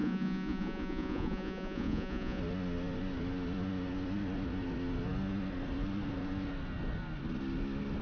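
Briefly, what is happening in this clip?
Two-stroke enduro motorcycle engine heard from the rider's seat, its pitch rising and falling again and again as the throttle is opened and rolled off.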